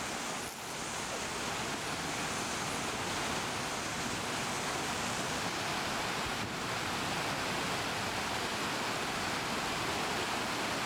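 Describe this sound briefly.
Rock waterfall cascading in tiers over boulders into a stream: a steady, full rush of falling and splashing water.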